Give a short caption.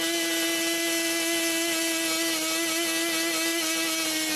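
Small Stihl MS 170 chainsaw, running an aftermarket replacement engine, carving yellow pine. Its engine note dips and recovers again and again as the chain bites into the cuts.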